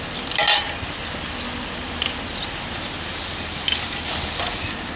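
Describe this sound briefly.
Paratha frying in ghee in an iron pan, sizzling, while a metal spatula scrapes and taps against the pan as it presses and turns the bread.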